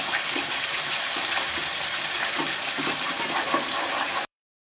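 Spinach gravy with masala sizzling in oil in a non-stick kadhai, with soft scrapes of a spatula stirring it. The sound cuts off abruptly near the end.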